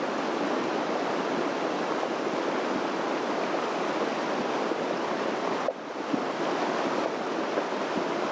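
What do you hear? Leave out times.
Steady rushing of a flowing stream.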